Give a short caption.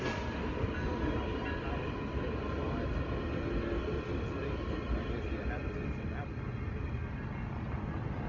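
A train running past.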